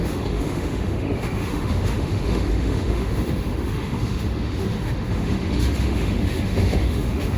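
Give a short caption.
Freight train tank cars and covered hoppers rolling past: a steady heavy rumble of steel wheels on the rails.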